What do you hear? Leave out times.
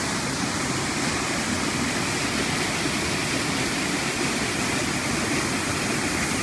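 Waterfall.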